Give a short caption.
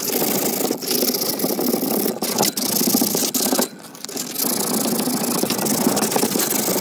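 Abrasive pad scrubbing rust off a metal wire fan guard, rough scraping in repeated back-and-forth strokes.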